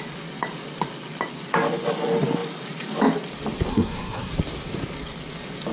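Chopped onion and garlic sizzling in boiling fish juices in a cast-iron skillet, stirred with a metal spatula that clicks and scrapes against the pan at irregular moments over the steady sizzle.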